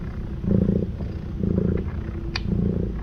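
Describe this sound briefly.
Domestic cat purring steadily.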